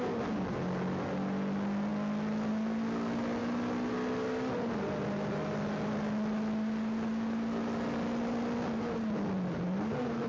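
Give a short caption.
Race car engine heard from inside the stripped cockpit, running hard on track.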